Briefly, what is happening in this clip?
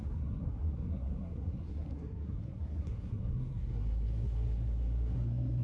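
A car driving on a wet road, heard from inside the cabin: steady engine and tyre noise.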